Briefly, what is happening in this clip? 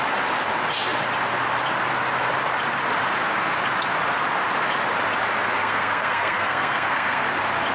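Metro Local city bus idling at the stop, a steady running noise.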